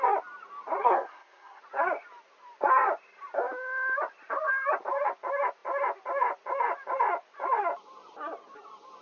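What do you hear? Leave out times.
Gull calling.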